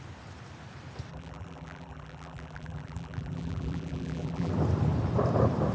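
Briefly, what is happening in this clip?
Steady rain.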